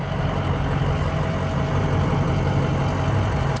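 The 6.0L Power Stroke V8 turbo diesel of a 2006 Ford F-350 idling, heard from inside the cab as a steady low rumble.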